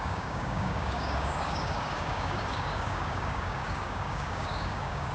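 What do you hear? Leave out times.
Mouflon grazing close by, tearing and chewing grass: a faint, uneven patter of soft clicks and crunches.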